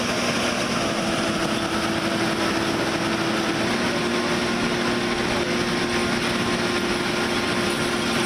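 Excavator engine running steadily, a constant drone with a steady hum whose pitch steps up slightly about three and a half seconds in.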